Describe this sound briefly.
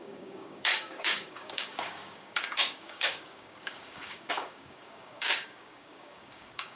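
About a dozen sharp clicks and snaps, irregularly spaced.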